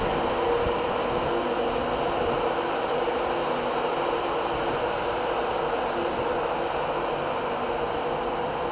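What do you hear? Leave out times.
Class 91 electric locomotive pulling away, its traction motor fans giving a steady whine that fades slowly as the train draws off.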